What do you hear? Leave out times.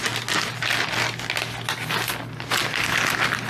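Clear plastic bags and paper sheets crinkling and rustling in irregular handfuls as small accessories are packed back into them.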